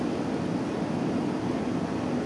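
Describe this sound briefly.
Steady cabin noise inside an Airbus A380 in flight.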